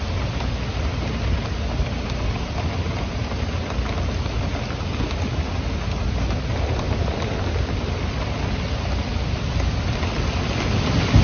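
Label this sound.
rain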